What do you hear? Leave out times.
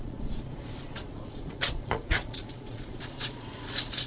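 Trading cards being handled and flicked through by hand, with the foil wrapper of a 2014 Panini Contenders pack crinkling and tearing in several hissy bursts, and scattered light clicks and taps of cards on the table.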